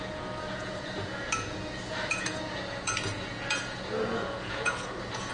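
Metal spoon clinking and scraping against a serving bowl as curry is spooned out onto a plate of rice: about half a dozen short, ringing clinks at irregular spacing.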